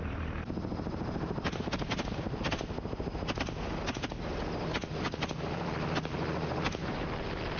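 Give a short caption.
Rifle shots fired in quick, irregular strings from a helicopter, over the steady drone of the helicopter's engine and rotor.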